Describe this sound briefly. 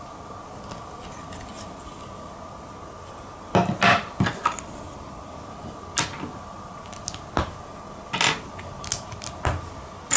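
Hard plastic K'nex rods and connectors snapping and clicking together by hand: irregular sharp clicks.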